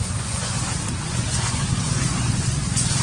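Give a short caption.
Dry leaves rustling and crackling in many short snaps as small feet move over a leaf-littered floor, over a steady low rumble.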